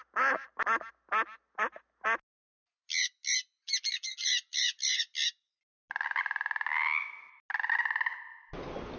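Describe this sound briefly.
A string of animal calls, one after another.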